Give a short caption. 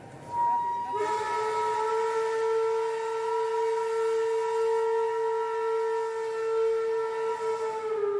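Steam locomotive whistles blowing.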